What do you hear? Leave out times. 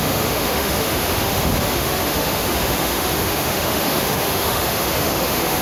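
The Rhine Falls, a broad river waterfall in heavy flow, making a steady, even roar of plunging and churning water.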